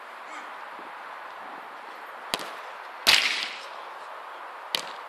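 A football being struck hard: four sharp smacks, two of them louder, about three seconds in and at the very end, each with a short ringing after it.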